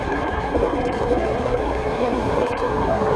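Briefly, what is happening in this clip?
BART train pulling out of the station.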